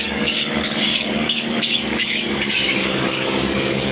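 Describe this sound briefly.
A motor engine running steadily close by, its pitch holding level, over the stir-frying.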